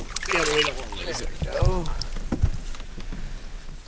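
A hooked spotted bass splashing at the water's surface as it is scooped into a landing net beside the boat, with excited wordless voices and a low thump about two seconds in. Wind rumbles on the microphone.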